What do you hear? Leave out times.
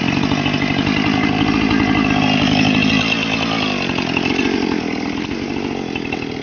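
Two-stroke chainsaw cutting branches off a felled tree, its engine revving up and down in repeated rises and falls of pitch.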